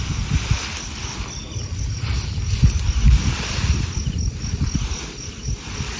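Insects chirping in a steady, evenly pulsing high trill, over irregular low rumble and thumps.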